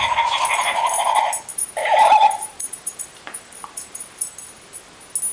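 A barking dog toy playing recorded dog barks through its small speaker: one long burst, then a shorter one about one and a half seconds in.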